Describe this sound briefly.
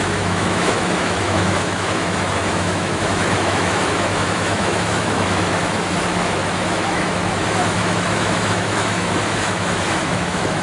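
Steady rush of wind and water on a boat under way, with the low, even hum of its engine underneath.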